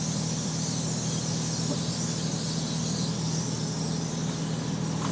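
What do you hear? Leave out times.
Hydraulic bedroom slide-out of a motorhome moving under power, with a steady pump hum.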